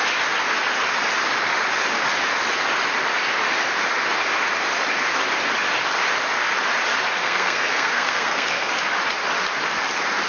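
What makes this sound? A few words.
audience applause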